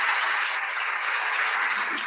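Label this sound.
applause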